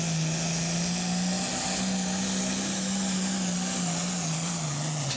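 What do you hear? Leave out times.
Two runs of diesel pulling tractors at full throttle dragging a weight-transfer sled. The first engine note holds steady.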